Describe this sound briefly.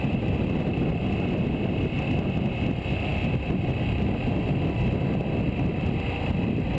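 Motorcycle engine running while riding along, with heavy wind rush on the bike-mounted camera's microphone.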